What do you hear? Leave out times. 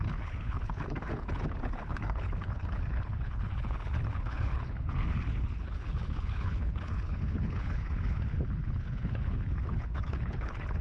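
Wind buffeting the microphone over the rattle and crunch of mountain bike tyres rolling over loose gravel and rocks.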